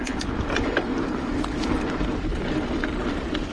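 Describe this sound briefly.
Mountain bike ridden along a dirt bush trail: a low, gusting rumble of wind on the microphone over tyre and ride noise, with a few sharp rattles or clicks from the bike.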